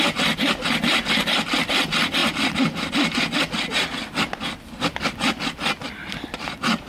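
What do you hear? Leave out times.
Hand saw cutting through a fallen log, with steady back-and-forth strokes.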